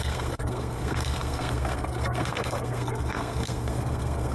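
Paper instruction sheet rustling and crackling as it is handled and unfolded, in a few short bursts, the sharpest about three seconds in, over a low steady hum.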